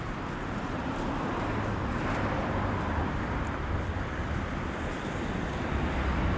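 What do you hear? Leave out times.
Road traffic on a busy street: a steady rush of tyres and engines with low rumble, swelling several times as cars pass close by.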